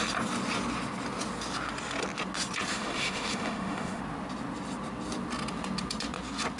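Book pages being turned and handled: soft paper rustles and light taps, a few near the start and a cluster near the end, over a faint steady room hum.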